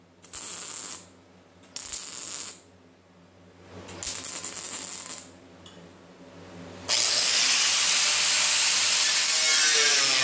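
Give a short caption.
A cutoff tool cuts through sheet steel on a car fender, slicing through the overlapped patch and fender so the two edges will butt together. It starts with a few short bursts.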